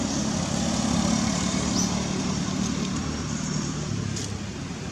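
Low engine drone of a passing motor vehicle that swells early on and fades away after about four seconds, over outdoor background noise. Two brief high chirps come about two seconds in and near the end.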